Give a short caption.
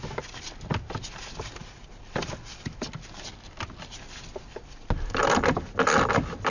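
Small metal screws, a screwdriver and plastic steering-column cowl parts being handled: light scattered clicks and taps.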